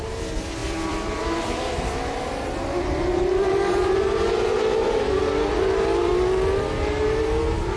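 Several 600 cc supersport racing motorcycle engines running at high revs together, their overlapping pitches sliding up and down. From about two and a half seconds in they get louder and climb steadily in pitch, easing off again near the end.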